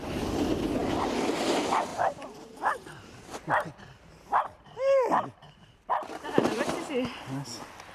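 A snowboard sliding over snow for the first two seconds. Then a canine gives a series of short barks and yelps, with one longer call that rises and falls in pitch about five seconds in.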